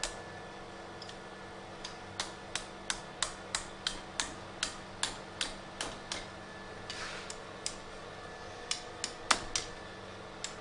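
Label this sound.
hammer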